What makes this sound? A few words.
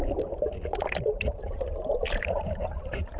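waterfall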